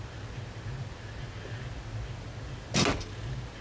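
A Win&Win recurve bow being shot: one sharp, short crack about three seconds in as the string is loosed and the arrow flies to the target.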